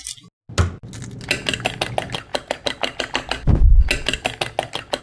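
A fork beating eggs in a glass baking dish, the tines clicking against the glass about seven times a second. There is a single low thump a little after halfway.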